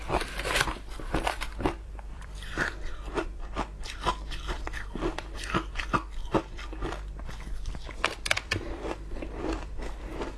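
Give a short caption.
Matcha shaved ice being crunched and chewed close to the mouth, many small crisp crunches in quick, continuous succession.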